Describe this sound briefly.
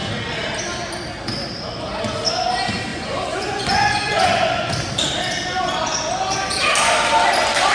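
Basketball game sounds in a large gym.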